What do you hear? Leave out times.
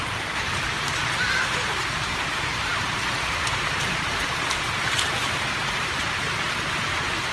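Steady rain falling on shallow standing water, an even hiss, with a few faint ticks.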